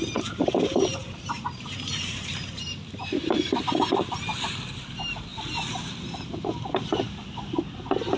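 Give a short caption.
Young rabbits crunching on raw carrot pieces.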